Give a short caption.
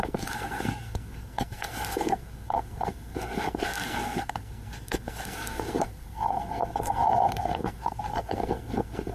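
Fingers tapping on plastic objects for ASMR: quick, hollow clicks and knocks in irregular flurries with brief pauses between.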